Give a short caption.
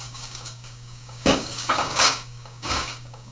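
Clear plastic packaging being handled and crinkled.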